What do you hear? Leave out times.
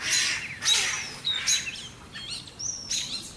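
Bird calls.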